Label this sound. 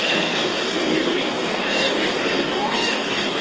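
outdoor ambience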